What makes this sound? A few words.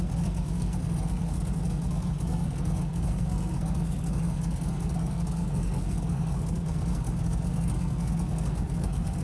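car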